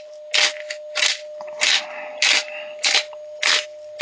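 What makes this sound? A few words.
pepper grinder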